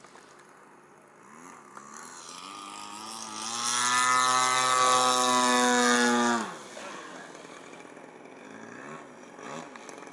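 Engine of a radio-controlled aerobatic model airplane making a fast pass: the engine note grows louder over a few seconds, holds loud and steady, then drops in pitch and fades quickly about six and a half seconds in as the plane goes by.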